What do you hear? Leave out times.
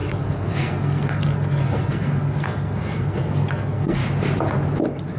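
Minimoto tyre being worked onto its rim by gloved hands without levers: rubber rubbing and squeaking against the rim.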